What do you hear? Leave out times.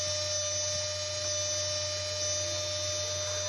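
Jeweller's handheld rotary tool (micromotor handpiece with a small bur) running steadily on a gold bangle: a continuous whine of several steady tones over a low hum.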